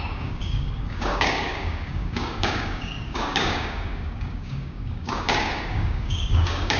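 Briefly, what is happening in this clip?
A squash rally.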